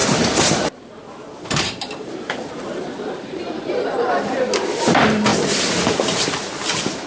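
A few soft knocks and clicks in a quiet room as a wooden door is opened and people step through, the clearest knock about four and a half seconds in.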